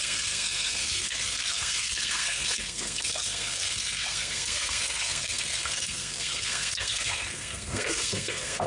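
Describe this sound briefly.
Kitchen tap running into a stainless steel sink.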